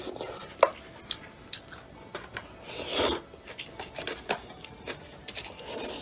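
Noodles slurped in from chopsticks three times, each slurp a rushing hiss under a second long, with a few light clicks of chopsticks against a plastic takeaway bowl between them.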